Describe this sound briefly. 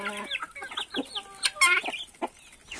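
Flock of chickens clucking while they peck at scattered corn: many short calls overlapping, with no pause.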